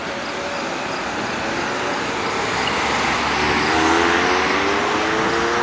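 Cars driving across a railway level crossing: tyre and engine noise building to a peak about three and a half seconds in, with a car engine's rising whine as it accelerates away.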